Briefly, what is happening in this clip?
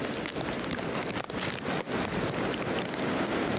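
Strong hurricane wind buffeting the microphone over the steady rush of heavy surf, with frequent short pops from the gusts.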